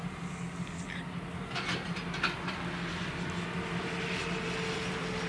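Two diesel locomotives running as they pull a single tank car, with a steady low engine hum and a few faint high squeaks about two seconds in.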